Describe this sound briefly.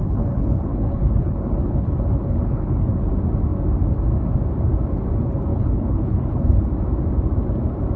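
Steady low rumble of road and engine noise from inside a moving vehicle.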